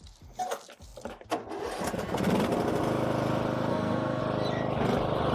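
Riding mower's 19.5 hp Briggs & Stratton engine starting: a brief crank about a second in, then it catches, revs up and settles into steady running on its newly fitted replacement carburetor.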